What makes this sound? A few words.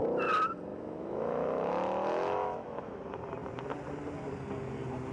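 car engine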